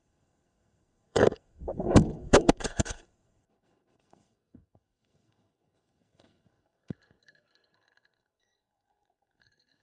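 A small camera falling off a banister rail and clattering: one sharp knock, then a quick run of loud knocks and rattles lasting under two seconds. A single faint click follows a few seconds later.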